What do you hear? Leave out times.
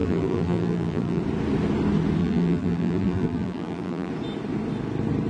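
Heavy diesel machinery running at a steady low rumble, its pitch drifting up and down, as a Komatsu PC78 excavator crawls down a self-loader truck's ramps, mixed with passing road traffic.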